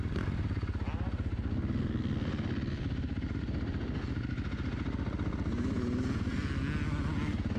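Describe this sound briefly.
2023 KTM 450 SX-F single-cylinder four-stroke motocross engine running hard, its pitch rising and falling over and over as the rider revs, shifts and rolls off around the track.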